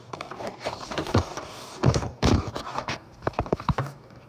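Irregular knocks, taps and rustles of cardboard and paper record packaging being handled, loudest about two to two and a half seconds in, with another quick run of taps near four seconds.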